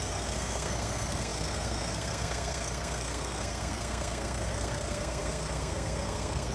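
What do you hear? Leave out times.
Volvo FH truck's inline-six diesel engine idling steadily, with an even low drone.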